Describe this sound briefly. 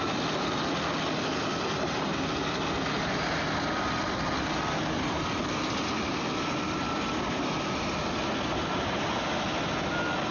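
Caterpillar crawler bulldozers' diesel engines running as they push wet sand through dredge slurry, over a steady loud rush of noise.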